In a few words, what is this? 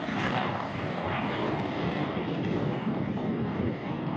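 jet engine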